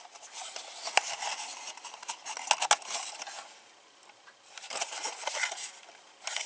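Plastic HO-scale model boxcar being handled and turned over in the hand: light clicks, rattles and scrapes in three spells, with two sharper clicks about one and two and a half seconds in.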